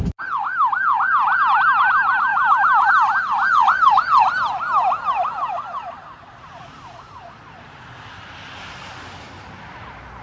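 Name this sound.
ambulance siren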